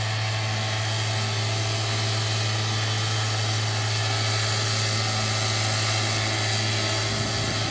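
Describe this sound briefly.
A tractor and its grass mower running steadily while cutting a field, a constant low drone that gets a little louder as the tractor draws closer.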